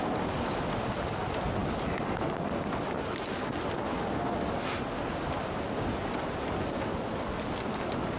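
Dog sled gliding over a snow trail behind a running team: a steady rushing hiss of the runners and paws on snow, with a few sharp clicks and knocks.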